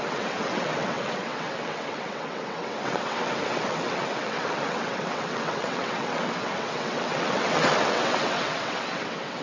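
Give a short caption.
Sea waves crashing into a sea cave.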